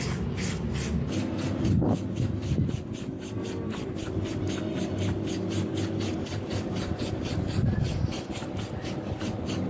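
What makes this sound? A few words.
spray can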